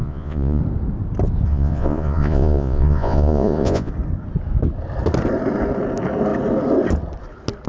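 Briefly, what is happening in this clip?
Stunt scooter wheels rolling over skatepark tarmac and ramps. The rolling noise swells in long surges and dips briefly between them, broken by sharp clacks and knocks.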